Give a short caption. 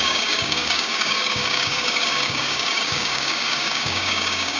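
Countertop blender running steadily at full speed, churning milk, ice cubes, canned peaches and oats into a smoothie.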